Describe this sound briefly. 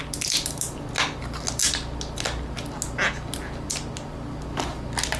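Small sharp clicks, scrapes and crinkles of hand tools and small parts as a smartphone is taken apart by hand.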